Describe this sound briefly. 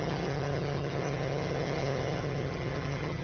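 Polaris Sportsman 570 ATV's single-cylinder engine running steadily under way.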